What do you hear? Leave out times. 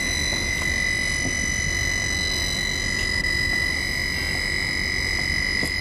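Handheld roof seam welding machine running as it drives itself along a standing seam of a metal roof: a steady high-pitched whine from its motor, with scattered sharp ticks.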